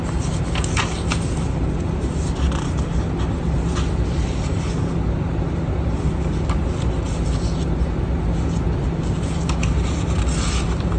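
Paper pages of a handmade junk journal being turned and smoothed by hand: scattered soft rustles and light ticks, with one sharp click near the end, over a steady low hum.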